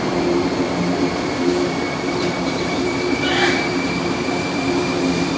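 The Royal Express sightseeing electric train moving past along a station platform: the steady running hum of its cars, with a thin high squeal from about a second in.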